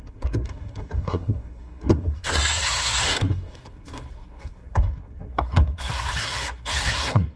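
Milwaukee cordless screw gun driving screws to fasten an electrical outlet box into sheetrock: the motor whines for about a second roughly two and a half seconds in, then again in two short runs near the end, its pitch dropping at the end of each run. Light clicks and knocks of handling between the runs.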